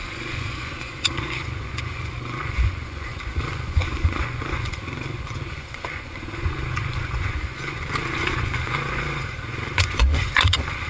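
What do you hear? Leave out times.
Mini bike engine running along a rough dirt trail, its pitch rising and falling with the throttle, with the bike rattling and knocking over bumps and rocks.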